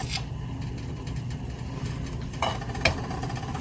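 A tortilla is laid onto a dry cast-iron skillet, giving two light taps about two and a half and three seconds in over a faint steady low hum.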